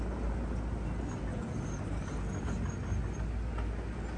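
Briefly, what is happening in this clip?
Heavy diesel earthmoving machinery, a bulldozer and dump trucks, running steadily as they work.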